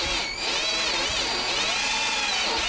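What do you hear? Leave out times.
Cordless drill with a step bit boring through a turntable's back panel.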